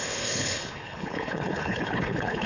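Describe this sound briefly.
Scuba diver breathing through a regulator underwater.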